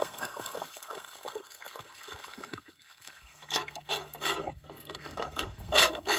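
A chocolate Labrador licking a plate clean, a quick run of loud, wet smacking licks against the plate in the second half. Before that comes an irregular rustle and crackle of the dog moving through wet shoreline grass.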